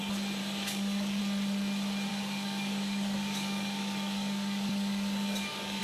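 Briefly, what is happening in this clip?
Biesse Stream B1 edgebanding machine running: a steady motor drone with a high hiss over it, dipping briefly a few times.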